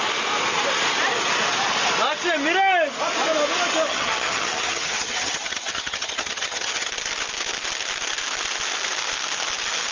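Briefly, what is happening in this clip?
Cone-shaped ground fountain fireworks hissing steadily as they spray sparks.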